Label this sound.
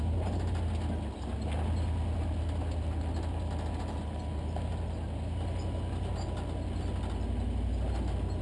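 truck engine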